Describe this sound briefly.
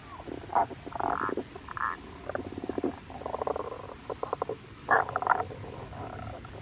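A chorus of frogs: many short, rattling croaks overlapping one another without a break.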